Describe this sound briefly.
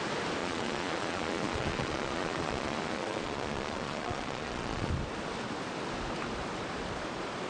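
Mountain stream rushing over rocky cascades and small falls, a steady, even rush of water.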